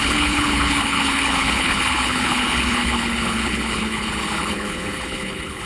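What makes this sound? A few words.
motorcycle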